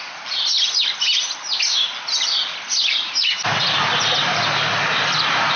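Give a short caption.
Songbirds chirping rapidly and continuously in many short, high notes.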